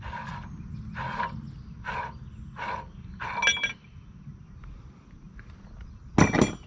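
A rasping sound repeated about once a second through the first half, then a ringing metal clink, and about six seconds in a loud, short metal clank from the truck's wheel-hub parts.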